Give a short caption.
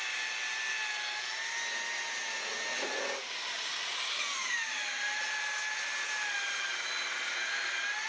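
Electric rotary polisher with a foam buffing pad running at about 1800 RPM, buffing rubbing compound into a plastic headlight lens.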